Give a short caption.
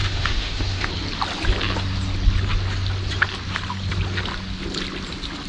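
Shallow creek water trickling and running over sandstone ledges, a steady hiss of flowing water with scattered small clicks and splashes. A steady low hum sits underneath.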